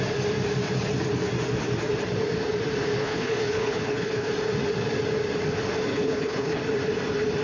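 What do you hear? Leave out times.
Long freight train running, heard from aboard: a steady rolling rumble of wagon wheels on the rails, with a steady hum-like tone held over it.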